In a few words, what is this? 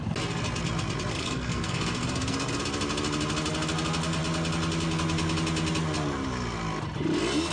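motorcycle engine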